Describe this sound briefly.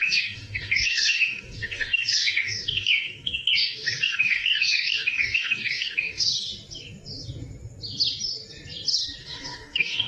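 Small birds chirping and singing continuously, many short high chirps overlapping.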